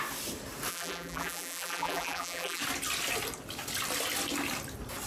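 Wet sponge being rubbed over a ceramic floor tile, a rough watery swishing that is loudest around the middle.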